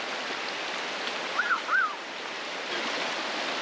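Fast-running mountain stream swollen with snowmelt, a steady rushing of water. Two short high chirps sound about one and a half seconds in.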